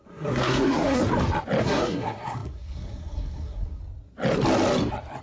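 The MGM logo's lion roar: a loud roar and a shorter one, then a quieter rumbling stretch. A second loud roar begins about four seconds in and fades away.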